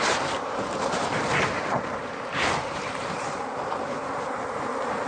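Honey bees buzzing in a steady drone around an opened hive, mixed with wind noise on the microphone, a few short hissing gusts and a sharp click about two seconds in.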